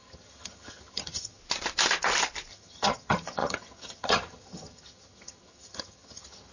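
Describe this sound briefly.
A deck of tarot cards being shuffled by hand: intermittent rustling and flicking of the cards.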